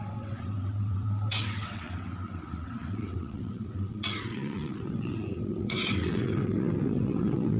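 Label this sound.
wok stirring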